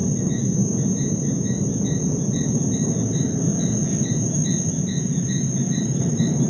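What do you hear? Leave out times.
A low rumbling drone from the night sky, of the kind circulated as the unexplained 'strange sounds in the sky', swells.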